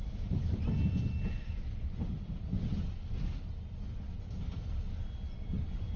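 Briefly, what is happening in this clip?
A 2012 Hyundai New Super Aerocity city bus under way, heard from inside the cabin near the front: its C6AE CNG engine running with a low, steady rumble that swells and eases as the bus drives on, mixed with road noise.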